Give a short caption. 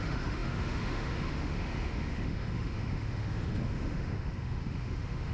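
Suzuki GSX-R150 sport bike's single-cylinder engine running as the bike rides through city traffic, with the noise of surrounding traffic.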